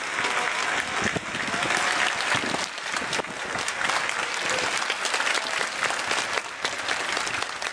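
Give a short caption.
A large crowd applauding steadily.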